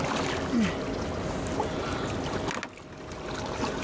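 Steady wind and water noise around a small boat on a river, with one sharp knock about two-thirds of the way in.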